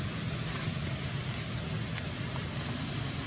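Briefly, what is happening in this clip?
Steady low outdoor rumble.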